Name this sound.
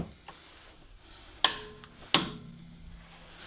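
torque wrench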